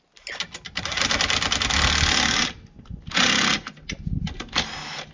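Cordless power driver running bolts in on a scooter's exhaust mount: one run of about two seconds, then two short bursts, with rapid clicking.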